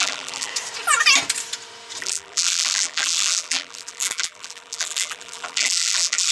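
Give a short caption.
Cordless drill boring through pallet wood, guided by the holes in a steel bar.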